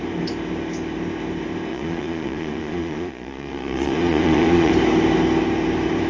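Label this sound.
machine hum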